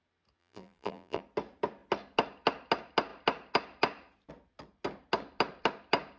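Hammer tapping a twisted-wire puppet armature joint against the anvil of a bench vise. The strikes come in a quick, even run of about four a second with a ringing after each, starting about half a second in and pausing briefly midway. The hammering flattens the wire crossing so the joint stops spinning.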